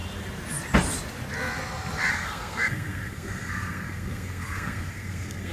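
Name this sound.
crow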